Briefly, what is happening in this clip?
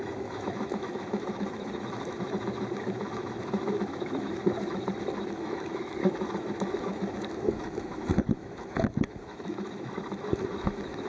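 Muffled water noise from a camera held underwater in the sea, steady throughout, with a few sharp clicks and knocks.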